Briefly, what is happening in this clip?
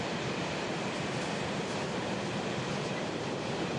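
Container freight train wagons rolling past: a steady, continuous noise of steel wheels running on the rails.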